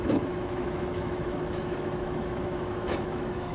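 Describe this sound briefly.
Forklift running.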